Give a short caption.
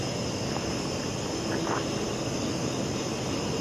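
Steady chorus of night insects singing in a continuous high, even drone, over a low steady hum.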